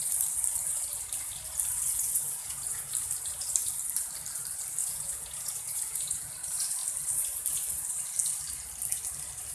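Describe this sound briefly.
Pieces of surmai (kingfish) coated in rava and rice flour sizzling steadily in oil on a black iron tawa, a continuous high hiss.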